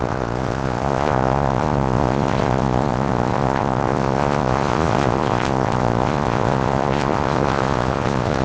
a vast Portuguese flag yanking in the strong wind. just by listening to the flapping sound one can imagine how heavy the flag is. tourist bus idling nearby. finally leaving, emptying some space for the flag to sound.